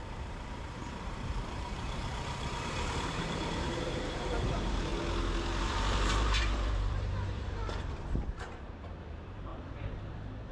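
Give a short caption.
Street traffic with a delivery truck's engine running close by.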